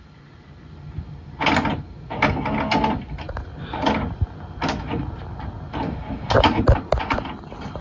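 A string of irregular clunks, clicks and scrapes, about eight in all, starting about one and a half seconds in; the loudest is a sharp knock about six and a half seconds in.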